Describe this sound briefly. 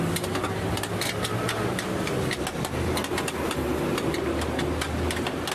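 Metal spatula clattering in a wok as noodles are stir-fried, in many quick sharp clicks, over the steady low hum of an idling engine.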